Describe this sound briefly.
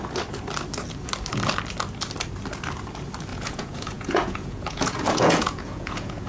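Toy box packaging being handled and worked at while someone tries to open it: crinkling and small crackles.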